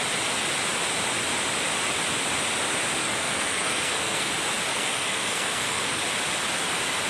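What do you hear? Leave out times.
Tong Cheng band sawmill running and sawing a balsa log.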